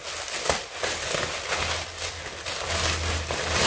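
Clear plastic garment bag crinkling and rustling as it is handled and opened, with a sharp crackle just under half a second in.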